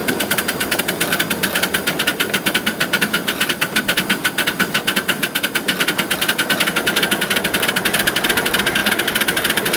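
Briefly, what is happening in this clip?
A 5-inch gauge live steam locomotive (a Metre Maid 0-6-2 version of the Sweet Pea) running along the track.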